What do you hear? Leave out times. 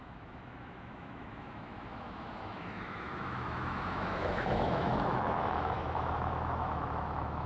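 A truck passes close by: a low engine hum.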